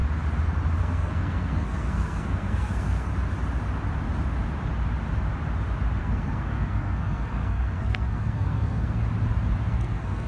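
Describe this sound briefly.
M62 diesel locomotive's two-stroke V12 engine running with a steady low drone.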